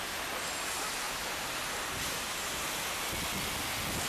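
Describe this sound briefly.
Steady loud rushing noise of wind on the microphone mixed with road traffic.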